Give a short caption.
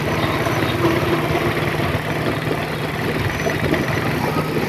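A motor vehicle's engine running steadily at low revs, with street noise.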